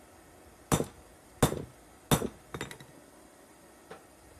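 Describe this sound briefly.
Hand hammer forging red-hot coil-spring steel on an anvil.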